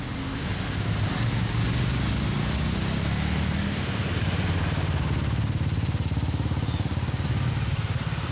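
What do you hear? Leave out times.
Road traffic passing, a low rumble that swells and fades several times as vehicles go by, with a few short bird calls over it.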